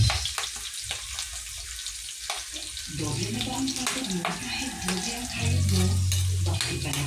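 Sliced onions and garlic sizzling in hot oil in a metal wok, with crackles and the clack and scrape of a metal spatula as they are stirred. A low hum comes in about three seconds in.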